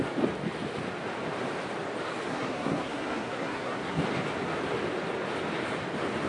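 Freight train cars rolling past, a steady rumble with uneven clatter of wheels on the rails. The sound drops off sharply near the end.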